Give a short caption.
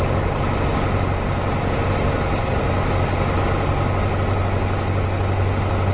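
Piper PA-28's piston engine and propeller droning steadily, heard from inside the cockpit on a landing approach.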